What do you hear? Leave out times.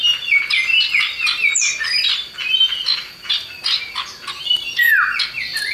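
Common iora (cipoh) calling.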